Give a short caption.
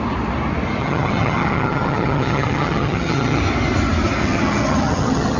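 British Airways Airbus A319 jet on final approach.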